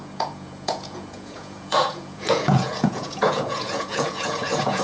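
A dessert spoon knocks sharply against a china bowl a few times, then scrapes steadily round the bowl as it stirs thick mayonnaise-and-ketchup Marie Rose sauce. A few light ticks come before the knocks.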